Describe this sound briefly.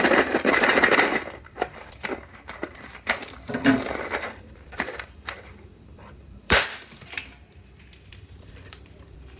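Small plastic pearl beads pouring out of balloon stress balls and clattering into a glass bowl of slime, in three bursts of rattling.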